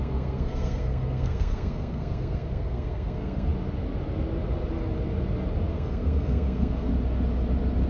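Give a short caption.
Cabin of a 2012 New Flyer D40LFR city bus under way: the Cummins ISL9 inline-six diesel and Allison transmission give a low drone whose pitch rises and falls as the bus changes speed.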